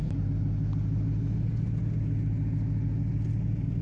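Car engine running at a steady pitch, a low hum heard from inside the cabin.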